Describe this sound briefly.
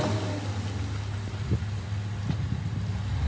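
Large dump truck's diesel engine running steadily with its bed tipped up.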